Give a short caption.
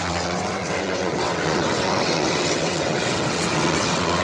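A pack of small winged dirt-track race cars racing round the oval, many engines running hard at once, their pitch rising and falling as the cars pass.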